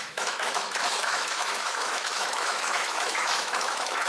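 Audience applauding: dense clapping from many hands that starts suddenly and holds steady.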